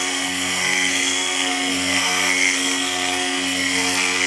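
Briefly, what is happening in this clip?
CNC mill end mill cutting a circular pocket in aluminium plate by circular interpolation: a steady high cutting whine over the constant tones of the spindle and drives.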